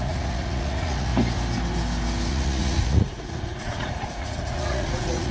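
Mini excavator's diesel engine running steadily, with a single thump a little over two and a half seconds in, after which it runs somewhat quieter.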